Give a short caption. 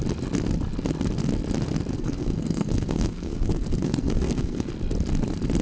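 Wind buffeting the microphone of a camera mounted on a moving bicycle, a loud, continuous low rumble that rises and falls with the airflow.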